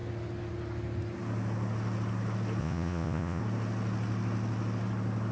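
Boat engine running with a steady low hum over the wash of water; about a second in, the hum shifts and grows a little louder.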